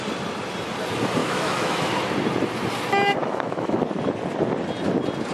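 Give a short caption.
Steady road traffic noise.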